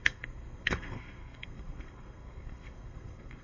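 Hard plastic storage cabinet parts handled and fitted by hand: two sharp clicks a little over half a second apart about half a second in, then a few faint ticks.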